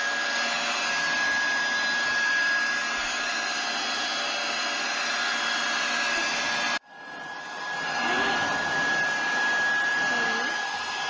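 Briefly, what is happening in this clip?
Battery-powered mosquito aspirator running, its small fan drawing air with a steady whoosh and a high whine as it sucks mosquitoes off the mesh of a holding tent.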